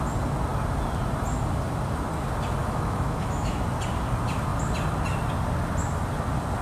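Scattered short, high bird chirps over a steady low rumble.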